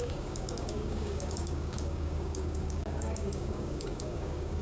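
Computer keyboard keys and mouse buttons clicking in quick, irregular runs over a steady low hum.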